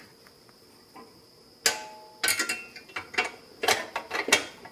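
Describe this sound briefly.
Irregular clicks, taps and light knocks of small powder-coated pressed-steel toy parts and a steel C-clamp being handled and fitted together on a wooden bench, over a faint steady hum.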